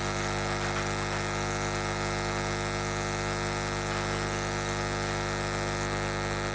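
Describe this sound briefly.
Steady electrical mains hum picked up by the room's microphone and sound system, a buzz made of many even, unchanging tones. A few faint clicks stand out briefly now and then.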